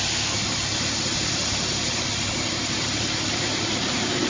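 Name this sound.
truck engine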